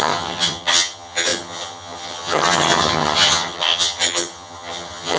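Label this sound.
pull starter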